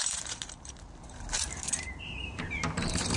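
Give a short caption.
Small metal pieces jingling and clicking irregularly, on and off.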